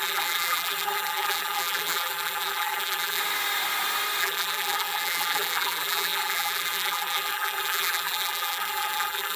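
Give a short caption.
Electric hand mixer running at high speed, its beaters whipping egg whites and sugar into a meringue toward soft peaks.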